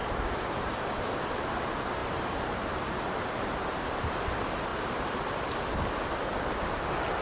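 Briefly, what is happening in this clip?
River current rushing over rocky shallows, a steady rushing noise, with light wind buffeting the microphone.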